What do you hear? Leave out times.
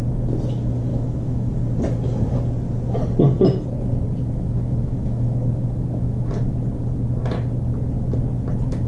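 A steady low hum, with a few short clinks of spoons against ceramic soup bowls scattered through it.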